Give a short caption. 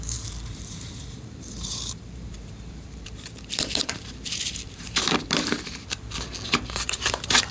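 Small plastic containers being handled and opened, with sharp clicks and snaps of lids and casings, and foam beads, sprinkles and glitter shaken out of them.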